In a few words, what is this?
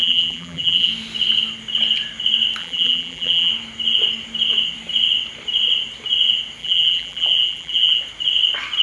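insect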